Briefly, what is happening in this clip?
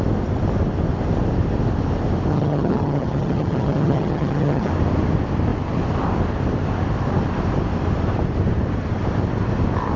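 Wind rushing over the microphone of a moving motorcycle, a steady low rumble mixed with the bike and road noise, with no breaks.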